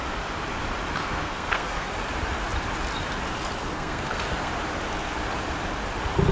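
Steady wash of road traffic noise from passing cars, with a couple of low thumps near the end.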